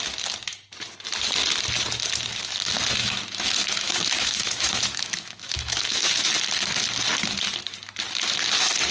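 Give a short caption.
Shiny printed plastic gift wrapper crinkling and rustling as hands handle it, untie its ribbon and pull it off a large chocolate egg, with a couple of short breaks.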